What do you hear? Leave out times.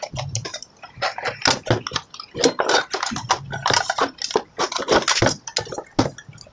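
Irregular clicks, rattles and scrapes of hands working inside an opened audio amplifier, unplugging wire connectors and freeing the front-panel control board from the metal chassis.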